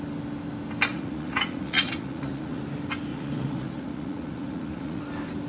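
About five light clicks and clinks as a sword blade and its 3D-printed plastic fittings are handled and shifted, over a steady low hum.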